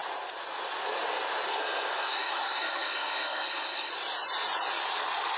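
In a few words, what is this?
tank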